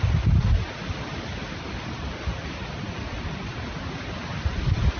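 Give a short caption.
A steady rushing hiss of outdoor noise.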